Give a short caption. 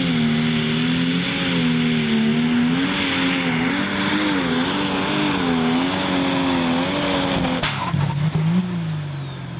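Pro Stock pulling tractor's turbocharged diesel engine at full throttle under load, its pitch wavering up and down as it pulls the sled.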